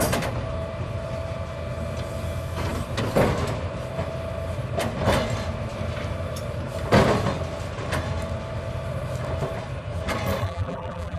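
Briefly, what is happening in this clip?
Hitachi hydraulic excavator running steadily, a low engine rumble with a constant whine over it. It is broken by a dozen or so sharp metallic clanks and knocks of steel tubing.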